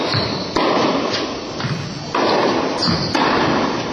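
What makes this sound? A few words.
tennis ball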